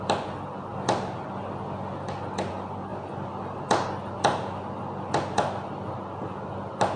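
Samosas deep-frying in hot oil: a steady sizzle broken by sharp taps and pops at irregular intervals, about once a second.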